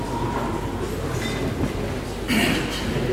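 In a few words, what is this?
room ambience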